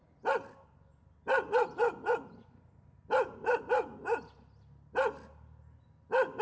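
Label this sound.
dog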